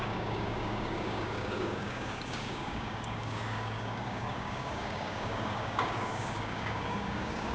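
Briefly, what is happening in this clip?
Semi truck's diesel engine running steadily at low speed while backing a trailer.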